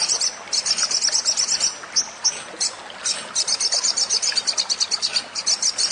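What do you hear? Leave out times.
Olive-backed sunbird calling in rapid, high-pitched twittering runs broken by short pauses, as a lure recording played to prompt a sunbird to sing.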